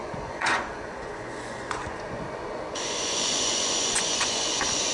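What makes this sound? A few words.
hot air station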